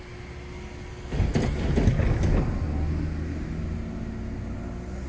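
Vehicle noise: a low engine drone that swells into louder rumbling about one and a half seconds in.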